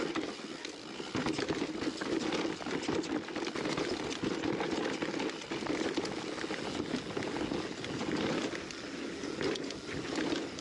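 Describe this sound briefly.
Mountain bike descending a rough enduro trail full of roots and stones: a continuous rush of tyre and trail noise with frequent short knocks and rattles from the bike as it hits roots and rocks.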